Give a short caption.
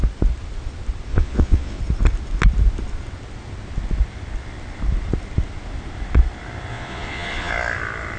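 Bike-mounted action camera jolting over a rough road.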